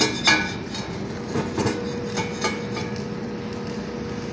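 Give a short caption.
Steel parts clanking together and being struck, with sharp ringing metal hits in irregular clusters as a fabricated steel box piece is fitted against a steel beam.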